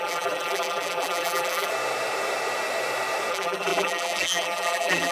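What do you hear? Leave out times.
Steady whir from the MarkStar Pro handheld fiber laser marker's cooling fan.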